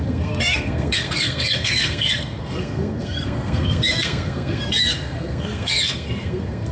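Alexandrine parakeets squawking: a series of short, harsh screeching calls, several in quick succession about one and a half seconds in, then single calls roughly a second apart.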